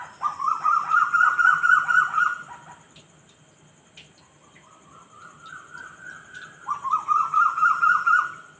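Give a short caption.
Night animal calls.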